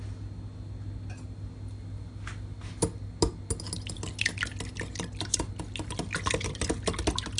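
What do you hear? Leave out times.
Kitchen food-preparation sounds: scattered knocks and clicks of utensils and dishes.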